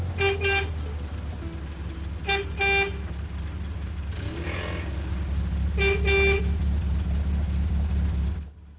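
Car horn honked in three double toots, a few seconds apart, over a small car's engine running. The engine cuts off suddenly near the end.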